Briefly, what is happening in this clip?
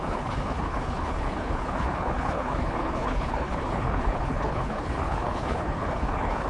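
Steady road and engine noise heard inside a 1994 Fiat Elba cruising on a highway.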